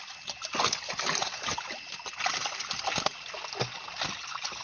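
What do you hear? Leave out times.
Water splashing and sloshing in irregular bursts as fish thrash inside a net being gathered by hand in shallow water. A faint steady high tone runs underneath.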